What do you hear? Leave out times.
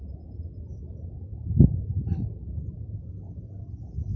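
Wind buffeting a phone's microphone: an uneven low rumble that rises and falls.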